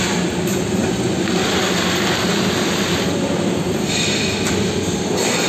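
3D CNC wire bending machine running as it feeds and bends steel rod: a steady motor hum, a rushing hiss for almost two seconds, and short louder bursts of noise, the two loudest near the end.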